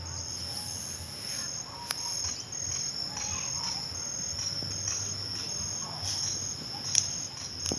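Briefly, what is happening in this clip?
Insects chirping in the field.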